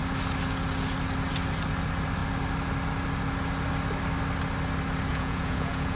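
Truck engine running steadily at an even speed: a constant low drone with a steady hum.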